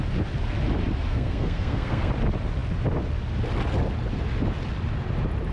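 Strong wind buffeting the microphone over the steady rush of choppy sea and boat wake.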